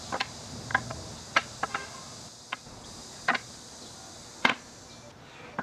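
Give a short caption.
Cut wooden parts being set down on a wooden bench and knocked against each other: a string of irregular, sharp wooden knocks.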